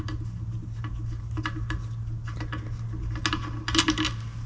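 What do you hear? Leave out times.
Metal handling on a tractor PTO housing: loosened bolts turned out by hand.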